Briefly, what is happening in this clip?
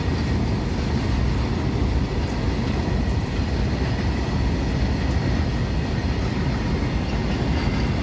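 Covered goods wagons of a long freight train rolling past on the rails: a steady rumble with clatter from the steel wheels.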